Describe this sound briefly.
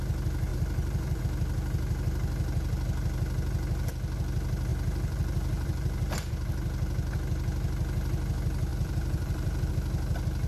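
Light lorry's engine idling steadily, with a few sharp knocks over it.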